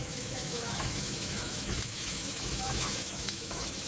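Sliced onions and curry leaves sizzling steadily in hot oil in a nonstick wok, being stirred.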